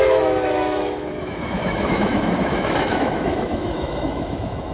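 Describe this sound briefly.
Diesel commuter train's horn sounding the grade-crossing signal of long, long, short, long, over the low rumble of the locomotive. The last blast drops in pitch as the train passes, and the rush and rumble of the passing train follows.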